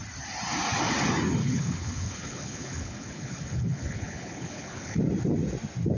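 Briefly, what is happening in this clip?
Ocean surf breaking and washing up a sand beach, with wind buffeting the microphone.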